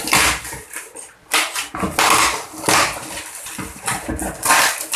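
Cardboard box being torn open by hand: packing tape and cardboard flaps ripping in about five short tearing bursts.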